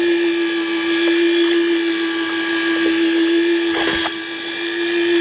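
A small electric motor or pump whines steadily at one pitch, with a brief knock about four seconds in.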